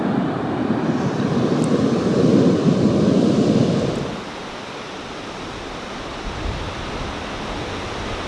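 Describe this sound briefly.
Ocean surf: a steady rush of breaking waves, with wind gusting on the microphone.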